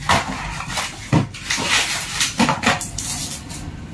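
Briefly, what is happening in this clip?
Cardboard knife boxes and plastic packaging handled on a table: a string of sharp knocks and taps.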